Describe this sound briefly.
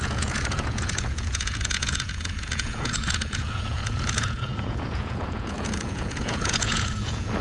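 Mountain bike descending a dirt trail, heard from a camera on the rider: wind buffeting the microphone, with tyres running over dirt and gravel and the bike rattling over bumps.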